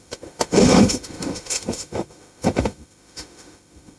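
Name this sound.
puppy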